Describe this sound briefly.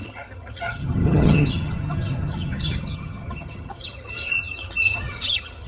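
Farmyard ambience of chickens clucking and small birds chirping.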